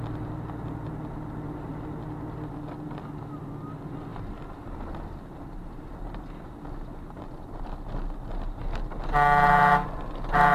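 Steady vehicle running and road noise, then a car horn blasting twice near the end, each blast about half a second long.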